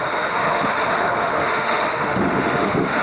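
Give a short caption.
Deutz-Fahr M 1202 E combine harvester running steadily as it cuts and threshes standing wheat, a loud continuous mechanical din.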